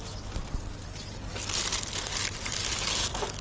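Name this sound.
plastic bag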